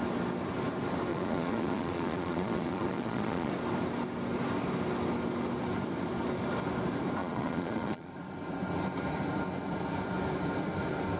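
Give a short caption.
Drill press spinning a hole saw through veneer core plywood to cut out a toy wheel, with a dust-collection vacuum running alongside in a steady drone.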